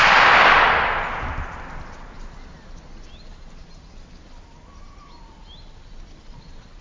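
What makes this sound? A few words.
rifle shot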